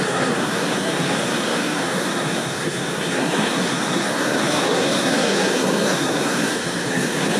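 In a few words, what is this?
surf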